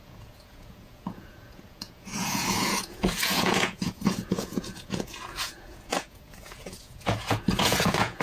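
Paper and card being handled: irregular rustling and sliding with small taps and clicks, starting about two seconds in, loudest near the start of the rustling and again near the end.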